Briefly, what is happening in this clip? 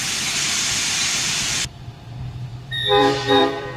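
Diesel switcher locomotive running as it pulls away.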